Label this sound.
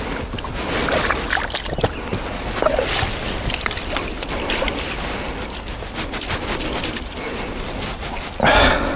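water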